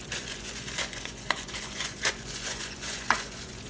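Plastic cling wrap crinkling and crackling as it is peeled off a frozen block of baking-soda ice, with a few sharper crackles.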